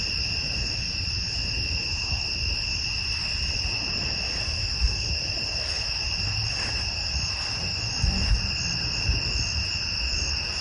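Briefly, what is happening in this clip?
Night chorus of crickets trilling steadily and continuously at a high pitch.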